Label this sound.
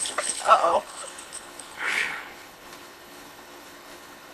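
dog splashing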